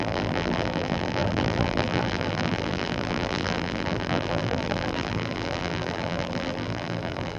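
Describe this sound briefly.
KiwiRail freight train passing: a long, steady run of wagons rolling over the rails.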